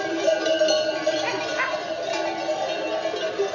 SBG, Font de la Teula - rebaño
Rebaño cruzando apresuradamente el sendero.